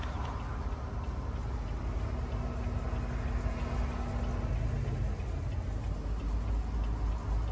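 Semi truck's diesel engine running steadily as the loaded truck descends a mountain grade, heard from inside the cab. It is a continuous low drone, with a faint steady tone that fades out about four and a half seconds in.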